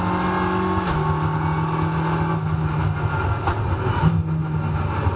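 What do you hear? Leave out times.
Onboard sound of a Renault Clio Cup race car's turbocharged four-cylinder engine, heard from inside the cabin.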